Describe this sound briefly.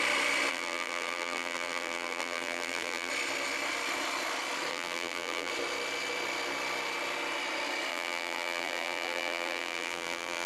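Corded DeWalt 317 variable-speed orbital jigsaw cutting through an oak board, its motor whine running steadily with the blade chattering in the wood.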